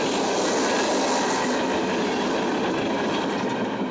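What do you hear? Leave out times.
CSX freight train's open-top hopper cars rolling past close by, steel wheels clicking over the rail joints under a steady rumble.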